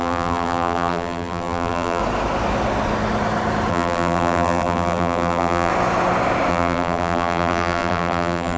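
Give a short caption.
Blackpool Balloon double-deck tram running along the street tracks toward the listener.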